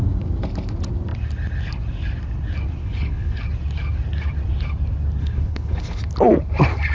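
Baitcasting fishing reel being wound in with faint, rapid ticking, over a steady low rumble of wind on the microphone. Near the end a man shouts "Oh!" as a fish strikes, and a louder, steady high rattle from the reel follows.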